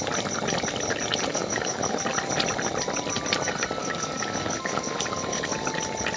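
A cricket chirping in a rapid, evenly spaced series over the low, steady bubbling of curry at the boil in an iron kadhai.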